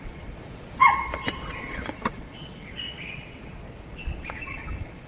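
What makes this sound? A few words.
deer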